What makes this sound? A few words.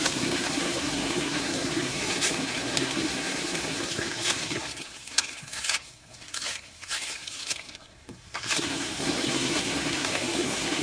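toilet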